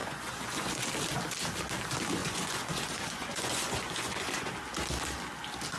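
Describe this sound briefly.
Ferrets scrambling in and through a coiled clear corrugated plastic hose: an irregular clatter of claws clicking and scraping on the ridged plastic, with crinkling as the hose shifts.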